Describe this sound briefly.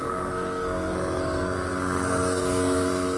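Portable air compressor running steadily, pumping air into an off-road tyre to reseat its unseated bead.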